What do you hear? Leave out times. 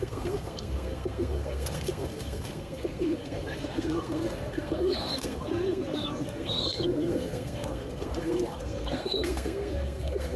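A flock of pigeons (rock pigeons) cooing.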